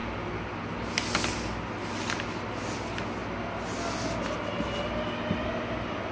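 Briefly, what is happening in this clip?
Sheets of paper rustling and sliding on a desk in a few short swishes, with a couple of light taps, over a steady low hum.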